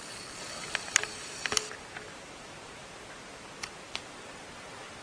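Handling noise from a camera phone and a garment being moved: a quick run of light clicks with faint rustling in the first two seconds, then low hiss with two faint clicks later on.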